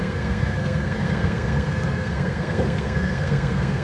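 Thekua (jaggery-dough cakes) deep-frying in oil in a pan on a gas stove: a steady low rumble with a faint hum and a few small pops from the bubbling oil.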